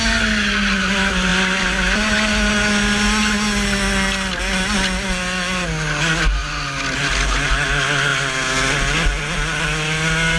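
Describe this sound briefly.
Racing kart engine heard from on board at high revs.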